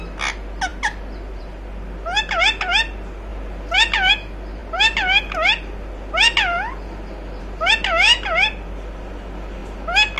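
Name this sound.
parrot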